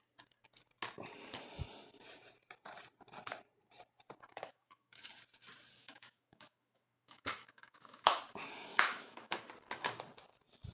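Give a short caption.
Plastic DVD and Blu-ray cases handled on a wooden table: irregular clacks, taps and scraping as they are picked up, slid and set down, with several louder clacks.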